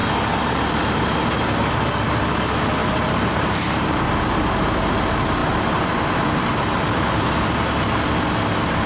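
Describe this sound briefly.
Fire apparatus engine and pump running steadily, with a continuous hiss, while water is put on a burning car.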